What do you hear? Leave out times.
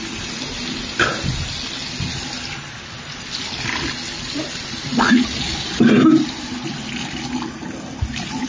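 Tap running into a bathroom sink while a person rinses out his mouth, with repeated short coughs and spits over the running water.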